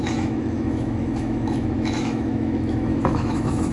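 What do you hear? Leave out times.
Metal fork working soft butter into icing sugar in a glass bowl, giving a few faint scrapes and soft taps, over a steady low background hum.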